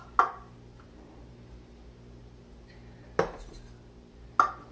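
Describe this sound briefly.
A measuring cup knocking and clinking against the glass rim of a flour canister while scooping flour.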